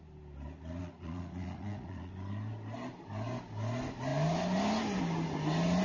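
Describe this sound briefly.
Nissan off-road 4x4 engine labouring up a steep rocky climb, its revs rising and falling as the driver works the throttle.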